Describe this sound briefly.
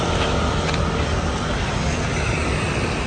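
Steady road traffic noise from cars passing along a busy street.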